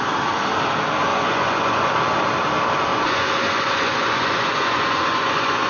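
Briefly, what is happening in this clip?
Tineco iCarpet wet carpet cleaner running steadily as it is pushed over carpet: its suction motor gives a constant rush of air with a thin whine above it.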